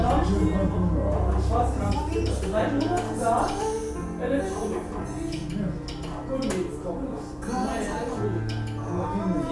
Altenessen - Süd, Essen, Deutschland - marktklause
marktklause, vogelheimer str. 11, 45326 essen
31 August 2015, 23:00